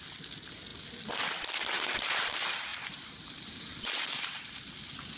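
Firecrackers going off in sharp cracks: one about a second in, a quick run of about six over the next second, and two more around the four-second mark. Under them is the hissing rush of a dry Christmas tree going up in flames, which grows louder.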